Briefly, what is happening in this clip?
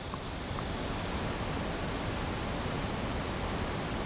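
Crickets chirping in a steady pulsing trill, with a few faint clicks.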